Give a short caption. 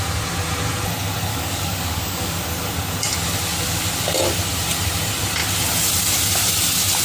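Diced carrots and green chillies sizzling as they stir-fry in a nonstick pan, with a spatula scraping and clicking against the pan and a steady low hum underneath.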